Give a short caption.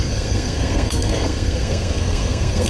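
Outdoor ambience of a steady high insect drone over a low rumble of wind on the microphone, with a few scattered knocks and clicks.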